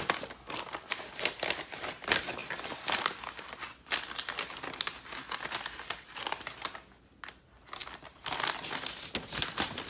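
Thin paper of a large fold-out Hobonichi LifeBook guide crinkling and rustling in quick, irregular crackles as it is unfolded and smoothed flat, with a short lull about seven seconds in.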